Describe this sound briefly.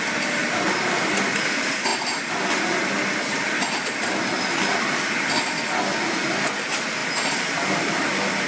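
Steady din of metalworking machinery on a factory floor, with short metal clanks and clinks now and then as a lever-operated machine is worked.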